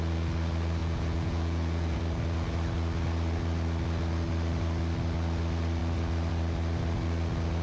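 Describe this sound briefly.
Cessna 172's piston engine and propeller droning steadily in flight, a constant low hum with rushing air over it, heard from a camera mounted outside on the wing.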